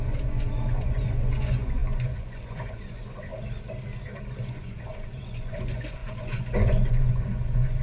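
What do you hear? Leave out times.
Boat engine idling at low speed with a steady low hum as the boat comes alongside a dock.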